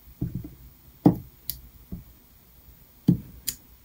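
Clear acrylic stamp block being pressed and tapped down onto paper tags and an ink pad: a series of soft knocks, three louder ones a second or two apart with lighter taps between.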